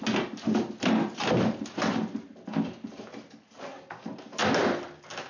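Wooden base cabinet being pulled and rocked loose from the wall: a run of knocks, thuds and scrapes of wood, loudest near the end, as the paint line that sealed it to the wall breaks free.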